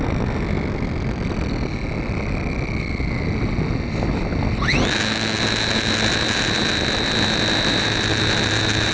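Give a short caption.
HobbyZone Super Cub RC airplane's electric motor and propeller whining, heard from a camera on board, with wind rushing over the microphone. The whine wavers in pitch.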